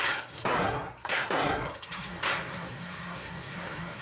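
Thompson submachine gun firing in an indoor range: about five sharp shots, irregularly spaced, in the first two and a half seconds, each ringing briefly off the walls. After the last shot a steady low hum is left.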